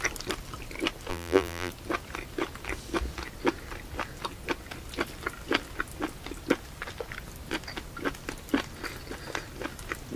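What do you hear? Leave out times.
Wet, sticky clicks and smacks of a live octopus being handled by hand.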